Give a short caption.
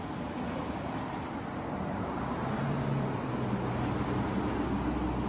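City street traffic.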